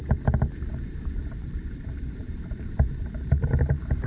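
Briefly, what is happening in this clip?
Muffled underwater sound picked up by a camera held below the surface of a fish pond: a steady low rumble with scattered small clicks and knocks.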